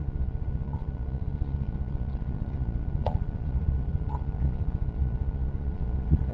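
Primer bulb on an old Briggs & Stratton 3.5 hp mower engine being pressed by hand: a few soft squishes and one sharp click about three seconds in, over a steady low rumble. The owner takes the engine's failure to draw fuel for a clogged fuel pickup tube.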